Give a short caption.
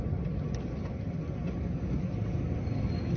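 Car driving on a road, heard from inside the cabin.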